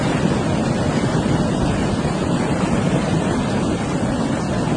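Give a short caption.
Landslide.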